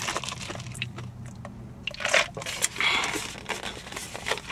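Irregular crinkling and rustling from handling a plastic iced-drink cup, over a low steady hum.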